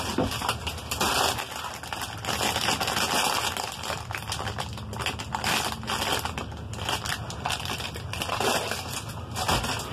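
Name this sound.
plastic bag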